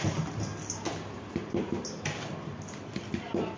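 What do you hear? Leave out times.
Plastic spatula scraping and tapping in a stainless steel bowl of salt while salt is spooned into a small plastic bottle: irregular clicks and knocks throughout.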